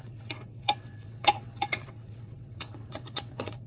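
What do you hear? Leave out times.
Scattered clicks and light metallic clinks of a spanner working the nuts on the threaded adjusting bolt of a hot-stamping machine's holder, a few of them ringing briefly, over a steady low hum.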